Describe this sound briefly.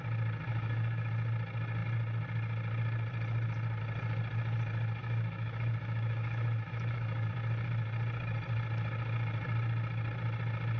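2020 Yamaha Raptor 700R SE quad's single-cylinder four-stroke engine running at a steady pitch while being ridden.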